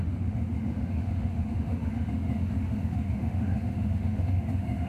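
Car engines running as cars drive slowly past one after another, a steady low rumble.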